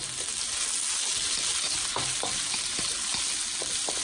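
Diced onion and green bell pepper sizzling in hot oil in a wok while a wooden spatula stirs them, with scattered light scrapes and taps of the spatula against the pan. The sizzle grows louder about a second in.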